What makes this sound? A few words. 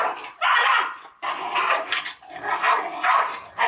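dog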